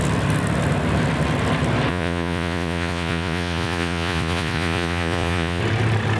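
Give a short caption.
Several piston-engined F4U Corsair fighters flying over in formation: a loud, continuous drone of radial engines and propellers.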